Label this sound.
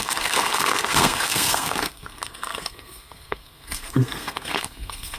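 plastic bag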